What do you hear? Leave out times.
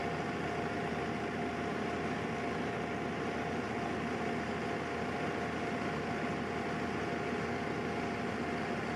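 Japanese railway level-crossing alarm ringing steadily with the barriers down, with cars idling as they wait.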